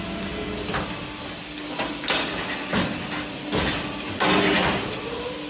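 CNC tube punching machine working through its cycle: about seven sharp clunks and short noisy bursts from its clamping and punching gear, the loudest a little past halfway, over a steady machine hum.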